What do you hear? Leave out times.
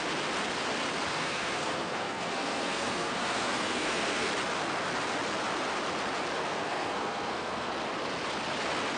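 Steady rush of wind across the microphone of a camera on a moving motorcycle, with the engine and tyre noise buried in it.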